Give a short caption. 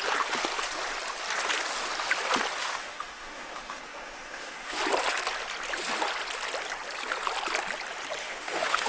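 Lake water splashing and lapping at the shore, coming and going in about three washes.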